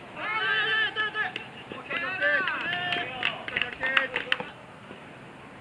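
Players shouting loud, drawn-out calls across a baseball field during a play, with a few sharp short clicks mixed in during the second half of the calls.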